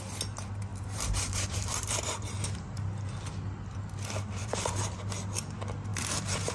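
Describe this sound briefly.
Irregular scraping and rubbing with scattered light clicks and knocks, as of utensils worked against small ceramic dishes, over a steady low hum.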